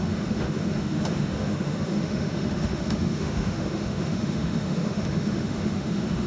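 Steady low rushing noise at a gas stove while a cream sauce simmers in a stainless frying pan, with a couple of faint ticks.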